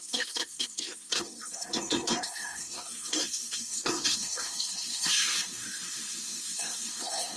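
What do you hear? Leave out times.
Chicken gizzards frying in oil with garlic and onion in an aluminium wok: a steady sizzle.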